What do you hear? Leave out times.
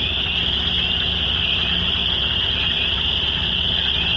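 A dense chorus of many frogs calling at once: a continuous mass of rapid, high-pitched repeated notes that never lets up, with a faint low hum underneath.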